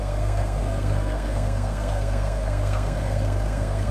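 Steady low mechanical hum with a light even hiss from the running equipment of a home-built continuous alcohol still.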